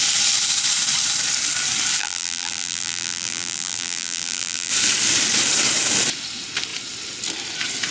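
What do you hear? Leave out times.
Food sizzling hard in a frying pan, a dense steady hiss with a few light crackles.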